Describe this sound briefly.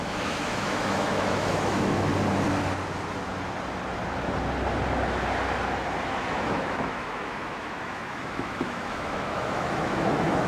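Freight train rolling slowly away along the rails onto a steel truss bridge, a rushing, rumbling noise that swells and eases several times.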